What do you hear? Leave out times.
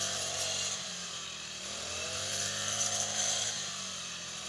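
Small petrol engine of a shoulder-slung brush cutter running with a metal blade through standing wheat.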